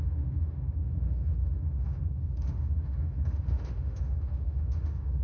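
Museum cable car (inclined funicular) in motion on its way down to the undersea tunnel: a steady low rumble with scattered light rattles and clicks.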